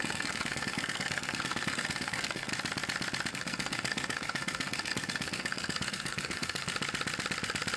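Sai Hu V1-45 vacuum (flame-licker) model engine running with a rapid, even mechanical clatter as it draws a flame in through its valve port. Its cylinder has been preheated, which lets it start straight away and run steadily.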